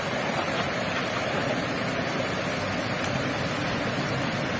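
Steady rushing of stream water flowing down a small cascade and through a shallow creek.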